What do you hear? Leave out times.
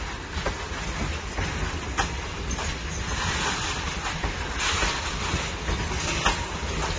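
A freight train's wagons rolling past on the adjacent track: a steady clatter of steel wheels on the rails.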